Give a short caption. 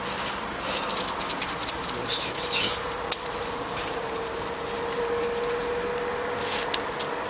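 Scattered clicks and light rustling of small objects being handled in the hands, over a steady hiss.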